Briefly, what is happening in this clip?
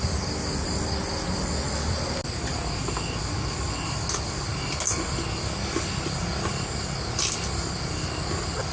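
A steady chorus of crickets trilling at several high pitches. A few short sharp clicks and crunches break through now and then, from eating and a spoon against a clay pot.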